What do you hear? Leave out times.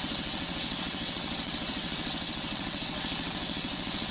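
A circular sawmill blade ripping a coconut log lengthwise, driven by a single-cylinder diesel engine that runs steadily throughout.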